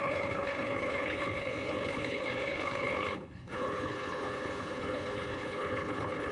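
Cricut Explore Air 2 cutting machine's motors running with a steady whine as they drive the carriage and mat, stopping for a moment about halfway and then starting again. The machine is working the light sensor over the sheet's printed border.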